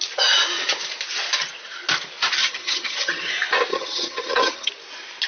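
Cooking pots and utensils clinking and scraping, a string of light knocks with one sharper knock a little under four and a half seconds in.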